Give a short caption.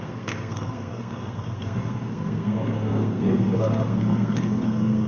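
A person chewing a mouthful of soft, sticky fermented rice (tape) in sweet syrup, with small wet mouth sounds and a few faint clicks, over short stretches of voice.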